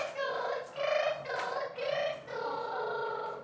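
A child singing in a high voice: a few short notes, then one held note near the end.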